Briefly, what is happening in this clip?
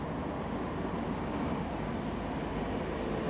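Steady mechanical rumble of heavy machinery and traffic.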